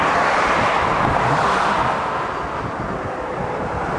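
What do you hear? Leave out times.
Traffic passing on a highway: two swells of tyre and engine noise as vehicles go by close to the microphone, over the rumble and buffeting of strong wind on the microphone.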